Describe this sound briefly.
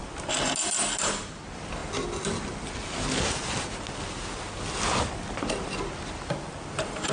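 Metal clicks and clinks from a Woodland Mills bandsaw blade tooth setter as its handles are squeezed to bend the teeth and the steel blade is moved along to the next tooth.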